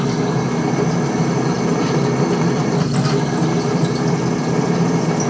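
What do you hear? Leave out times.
Drill press running with its bit fed down into a steel shift lever shaft, drilling the hole for a grease fitting. A steady machine sound, with a few high tones that come and go during the cut.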